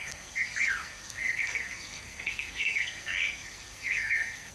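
Bird chirping in a run of short, scratchy calls about every three-quarters of a second, some sliding quickly down in pitch. The calls stop abruptly near the end.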